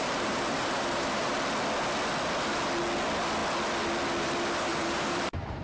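US Navy LCAC hovercraft running at speed: its gas turbines and ducted propellers make a steady rushing noise with a faint steady hum. About five and a half seconds in, the sound cuts off suddenly to a lower, duller rumble buffeted by wind.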